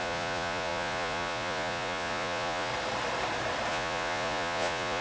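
A steady hiss runs throughout, with a few faint clicks in the last two seconds.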